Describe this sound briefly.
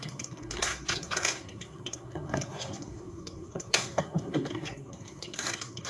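Oil heating in a small frying pan on an induction cooktop, giving off light, irregular crackles and clicks, over a steady hum from the cooktop. The oil is coming up to frying temperature.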